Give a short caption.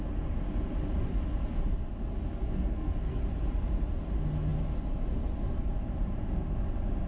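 Cabin noise of a 2007 Dodge Charger driving at highway speed: a steady low rumble of engine and tyres on the road.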